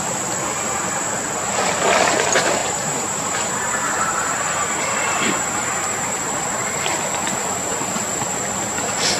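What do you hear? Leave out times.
Steady high-pitched insect drone over a background hiss, with a few brief soft clicks and rustles.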